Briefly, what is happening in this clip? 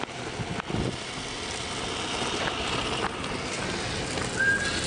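1:10 scale HSP Flying Fish electric RC drift car driving: its motor whines.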